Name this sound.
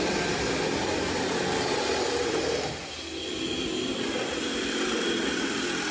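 motor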